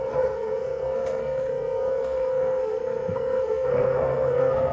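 NEMA 17 stepper motor driving the X-axis threaded-rod lead screw of a homemade CNC machine: a steady, even-pitched whine that starts abruptly as the motor is switched on. The carriage moves slowly, about seven seconds per inch.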